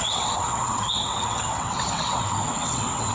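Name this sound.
frogs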